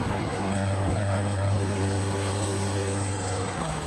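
Firefighting helicopter flying overhead: loud, steady rotor beat with a thin high turbine whine that drifts slightly lower and fades near the end.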